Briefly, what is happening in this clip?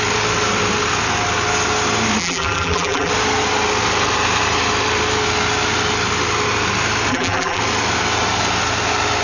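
Massey Ferguson 260 tractor's diesel engine running steadily under heavy load as it pulls a trolley piled with sugarcane, with a steady whine in its note.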